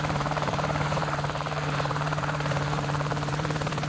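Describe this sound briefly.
RotorWay Exec 90 light helicopter hovering low, its piston engine and rotor running at a steady drone with a constant low hum and no change in pitch or level.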